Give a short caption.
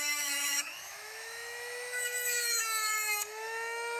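Handheld Dremel-style rotary tool with a cutoff wheel grinding through the steel teeth of a chainsaw chain. The motor whines high and steady when the wheel runs free.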